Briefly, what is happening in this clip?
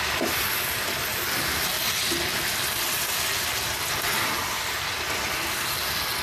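Diced half-ripe mango pieces frying in coconut oil in a pot, sizzling steadily while being stirred with a metal spoon, with a few brief scrapes and knocks.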